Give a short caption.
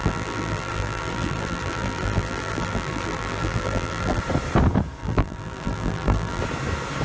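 Outboard-powered boat running at speed, with wind buffeting the microphone and a steady high whine through it.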